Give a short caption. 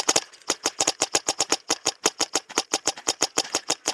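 Dye DM14 paintball marker firing a long rapid string of shots.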